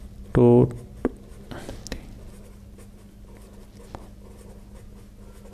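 Marker pen writing on paper: faint scratches and a few light taps as a row of digits and multiplication signs is written out.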